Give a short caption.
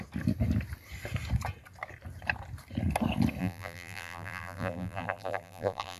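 A Boxer dog eating from a metal bowl: irregular chewing and crunching of kibble in short bouts, with clicks and low thuds.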